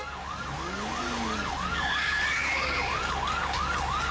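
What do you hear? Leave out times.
Police car siren rising in pitch.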